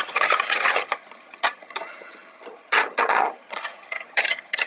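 Crackling and rustling of clear plastic packaging and bagged plastic model-kit parts being handled, in irregular short bursts with light clicks of the parts.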